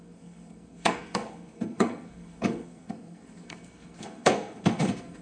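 Hard plastic steering wheel and column parts of a lawn tractor knocking and clacking as they are handled and fitted together: about ten irregular sharp knocks starting about half a second in, the loudest near the end.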